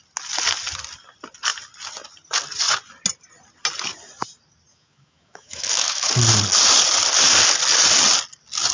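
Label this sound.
plastic bag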